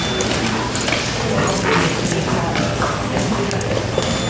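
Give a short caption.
An American Staffordshire Terrier's claws clicking on a concrete floor as it walks on a leash, over indistinct background talk.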